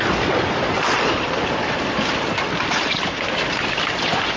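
Landslide coming down a wooded hillside: a steady rumble of moving earth and debris, full of small cracks and snaps, with one loud crash about half a second in.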